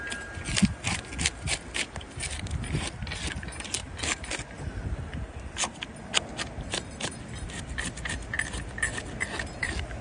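A knife scraping the scales off a largemouth bass: a quick run of short, sharp scraping strokes of the blade against the scales.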